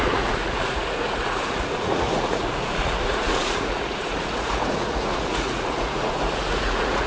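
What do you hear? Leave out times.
Steady rush of water and wind aboard a Tornado racing catamaran under sail, with a few faint ticks.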